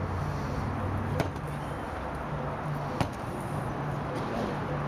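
Large aluminum cart wheel with a rubber tire banged down on pavement twice, under two seconds apart: two sharp thumps. Each blow works the stretched rubber onto the rim to close the gap in the tire.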